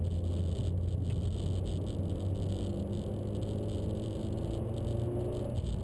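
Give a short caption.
In-cabin sound of the Peugeot RCZ R's 1.6-litre turbocharged four-cylinder engine under way: a steady low drone.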